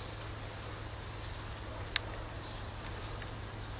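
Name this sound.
bird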